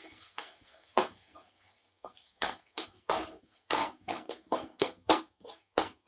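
A spoon stirring thick tomato-and-shallot thokku in a pan, knocking and scraping against the pan in quick irregular strokes that come faster in the second half.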